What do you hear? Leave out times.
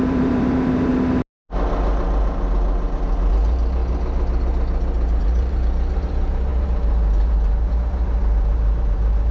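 Backhoe loader's diesel engine running steadily, heard from inside the cab while the machine works.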